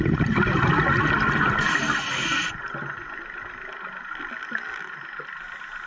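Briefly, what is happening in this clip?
Scuba regulator breathing heard underwater.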